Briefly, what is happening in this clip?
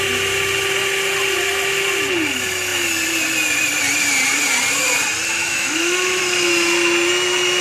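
Small electric motors of Huina radio-controlled construction toys whirring in short runs, starting and stopping repeatedly, their pitch sagging and recovering.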